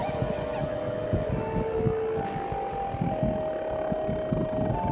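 Electric Onewheel hub motors whining at several steady pitches that step up and down as the boards speed up and slow. Under them is a constant rumble of the tyres on the dirt trail and wind buffeting the microphone.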